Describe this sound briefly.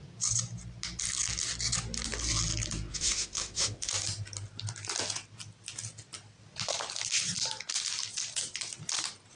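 Foil wrappers of Magic.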